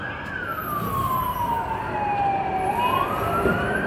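Emergency vehicle siren on a slow wail: its pitch falls steadily for about two and a half seconds, then climbs back up near the end.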